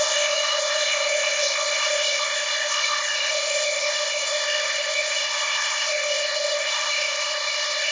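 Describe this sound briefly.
Electric random orbital sander running on a mulberry-wood slab, a steady high whine with a light rubbing hiss from the pad on the wood.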